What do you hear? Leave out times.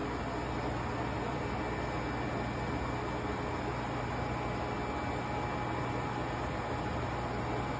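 Steady drone of industrial plant machinery running, with a few faint steady whining tones on top.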